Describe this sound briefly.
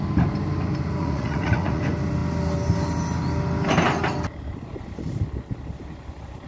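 Hydraulic excavator's diesel engine running hard under a steady whine, with several sharp metal clunks as the bucket moves.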